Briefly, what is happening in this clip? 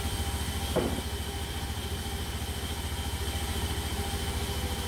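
Large band sawmill running without cutting: a steady machine drone with a fast, even pulse and a thin high whine.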